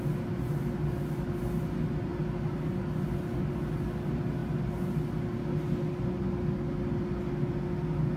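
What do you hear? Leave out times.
Industrial machinery running steadily.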